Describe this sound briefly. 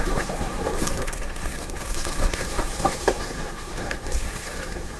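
Mountain bike rolling along a dirt singletrack trail: a steady rumble of tyres and ride noise, with scattered clicks and rattles from the bike over bumps.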